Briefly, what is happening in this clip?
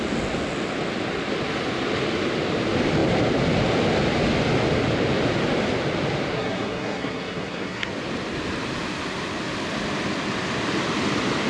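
Sea surf breaking against a rocky volcanic shoreline.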